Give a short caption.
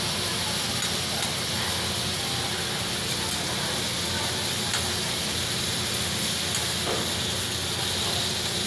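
Tteokgalbi (Korean minced-beef patties) sizzling in grease on a flat steel griddle, with a few sharp clicks of metal utensils on the griddle.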